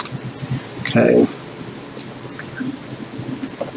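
A few faint computer mouse clicks, short and sharp, as a dialog's OK button and then a text box are clicked.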